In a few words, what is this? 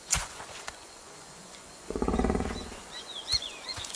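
animal grunt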